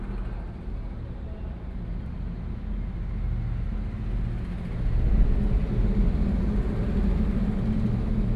Xiangshan Dist., Hsinchu City - next to the railway
next to the railway, traffic sound, Under the elevated road, The train passes by, Binaural recordings, Sony PCM D100+ Soundman OKM II